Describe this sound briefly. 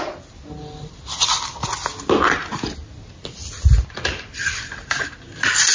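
Small plastic glitter and sequin containers being handled, their lids clicked open, and sequins and glitter shaken out onto soft clay.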